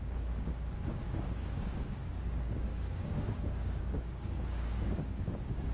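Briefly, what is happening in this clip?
Heavy wind buffeting the microphone on a moving tour boat, with the boat's engine and the water running steadily underneath.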